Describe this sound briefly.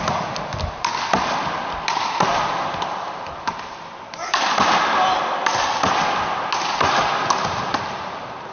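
Rubber big-ball handball struck back and forth in a one-wall rally: repeated sharp smacks of the ball off hands.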